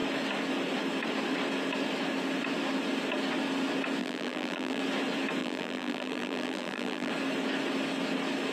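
Clock ticking evenly, about one tick every three-quarters of a second, over a steady low hum.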